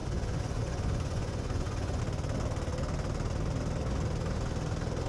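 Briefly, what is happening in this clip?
Go-kart engine running steadily at racing speed, heard from a camera on the driver's helmet.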